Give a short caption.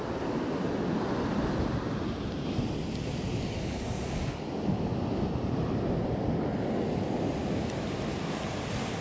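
Gulf surf breaking and washing up the sand at the shoreline, a steady rush of waves, with wind buffeting the microphone.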